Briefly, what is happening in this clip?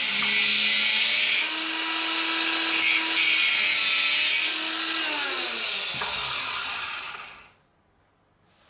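Electric angle grinder with a thin cut-off disc cutting through a hard metal rod held in a vise, a harsh grinding hiss rising and falling with each pass. The motor's pitch sags under load and recovers.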